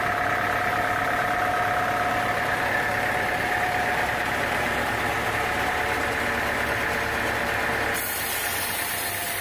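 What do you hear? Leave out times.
Band sawmill running steadily.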